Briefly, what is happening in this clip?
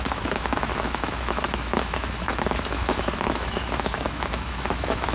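Rain falling on leaves and ground, with the patter of single drops.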